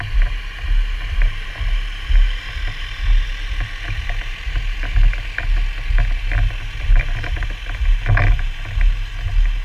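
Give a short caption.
A firefighter's footsteps and gear knocking on a walk over snow, heard through a helmet camera, over a steady low rumble of wind and movement on the microphone.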